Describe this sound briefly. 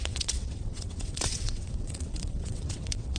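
Wood fire crackling in a fireplace: irregular sharp pops and snaps over a steady low rumble.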